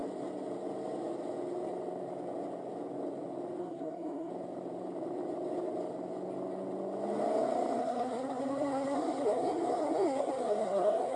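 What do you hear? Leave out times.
Pure stock race car's engine heard from inside the cockpit.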